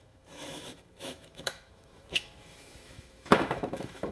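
Workbench handling noise: a few light clicks and taps, then a louder clattering knock about three and a half seconds in, as a hard object is set down or knocked.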